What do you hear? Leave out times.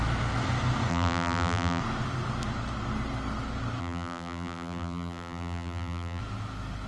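Fire engine's diesel engine running as the truck pulls away and drives off.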